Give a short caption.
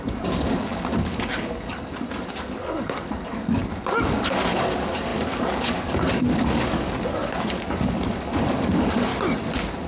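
Platform tennis rally.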